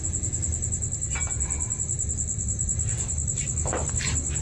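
Crickets chirping in a steady, high-pitched, fast pulsing trill, with a few faint knocks.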